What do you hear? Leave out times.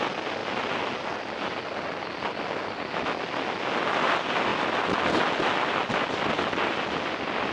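Wind rushing over the microphone of a camera on a moving motorcycle, a steady noisy rush with the bike's road noise under it, swelling and easing.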